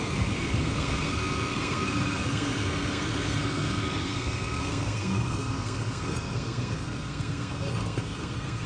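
Steady supermarket ambience: a low continuous rumble with a few faint steady hum tones over it.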